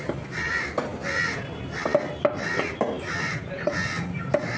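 Harsh bird calls repeat evenly, about once every two-thirds of a second, over a cleaver knocking now and then on a wooden chopping block as chicken is cut up.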